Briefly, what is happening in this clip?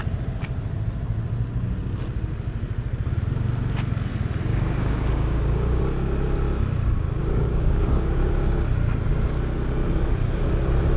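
Yamaha motor scooter's small engine running at road speed, heard from the rider's seat with wind and tyre noise mixed in.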